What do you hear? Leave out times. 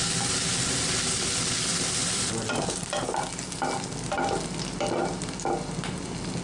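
Chicken pieces sizzling loudly in hot oil in a nonstick pan.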